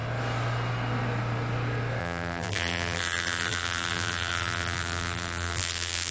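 Compressed air hissing from a vintage New York City subway train standing at the platform: a hiss sets in about two and a half seconds in and carries on, then a loud burst lasting under a second near the end. A steady low hum underlies it.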